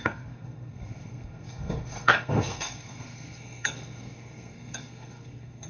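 Small glass bowls and a metal spoon clinking and knocking on a stone countertop as seasonings are tipped together and stirred into a paste. The clinks come in scattered single strikes over a faint, steady low hum.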